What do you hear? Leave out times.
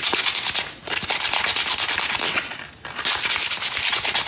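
Sandpaper rubbed by hand over a perforated plastic sprinkler-head tube.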